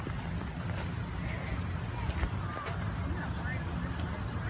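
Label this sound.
bird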